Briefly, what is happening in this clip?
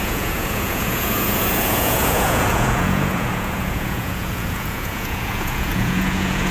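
Road traffic passing close on a wet road.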